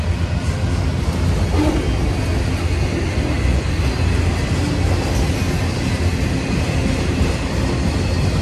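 Freight train of autorack cars rolling past: a steady rumble of steel wheels on the rails.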